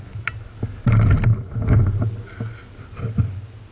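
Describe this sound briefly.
Enduro mountain bike riding down a loose shale trail.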